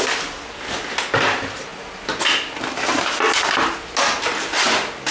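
Hands handling headset packaging, a plastic blister tray and a cardboard box: several light knocks and clatters with brief plastic rustles.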